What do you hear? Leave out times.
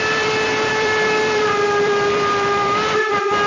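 Steam locomotive venting steam with a hiss.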